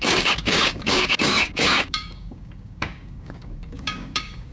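Cordless power wrench on a 19 mm socket hammering flex plate bolts loose in a string of short loud bursts that stop about two seconds in. A few light clicks and knocks follow.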